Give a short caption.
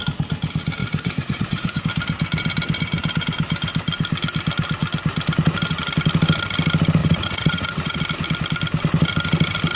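Air-cooled French Bernard 127 engine of a homemade motorcycle running steadily at idle, with an even, rapid beat.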